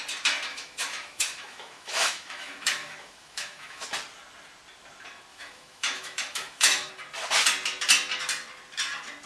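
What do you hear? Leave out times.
Metallic clinks and rattles of a bandsaw blade being handled and fitted into its blade guides: a run of sharp clinks that ring briefly, in two busy stretches with a short lull between.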